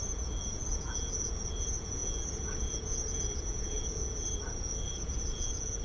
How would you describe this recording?
Insects, Dog sounds, Traffic sound, Beside the farmland and the grass, Binaural recordings, Sony PCM D100+ Soundman OKM II